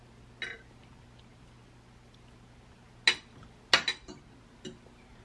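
Metal fork and knife clinking against a glass plate during a meal: one soft clink about half a second in, then a cluster of sharp clinks from about three to four and a half seconds in, the loudest about three and a half seconds in.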